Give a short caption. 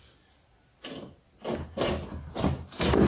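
Lawnmower carburetor being worked off its mounting by hand, still hooked to its throttle linkage rods.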